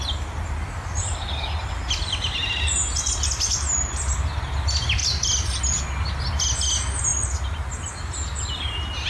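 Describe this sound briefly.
Small songbirds chirping and trilling in many short high calls, over a low steady rumble.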